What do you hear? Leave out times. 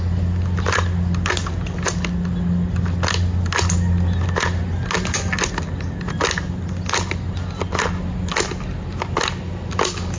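Sharp clicks from the mechanism of a handmade paper rifle as it is worked again and again, about two dozen in all.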